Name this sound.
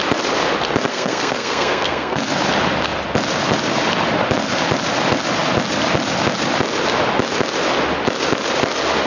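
firework cake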